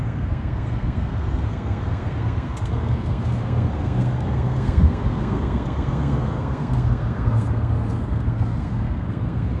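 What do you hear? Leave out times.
A motor running with a steady low hum, over outdoor background noise.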